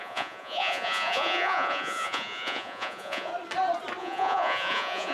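Teenage rugby players and spectators shouting and calling over one another, several voices at once, with a few sharp clicks among them.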